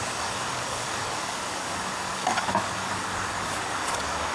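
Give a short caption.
Hands working at the top of a champagne bottle, removing the foil and wire cage.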